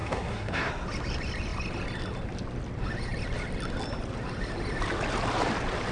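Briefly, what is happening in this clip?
Wind buffeting the microphone over waves washing and splashing against shoreline rocks: a steady, noisy rush with no clear rhythm.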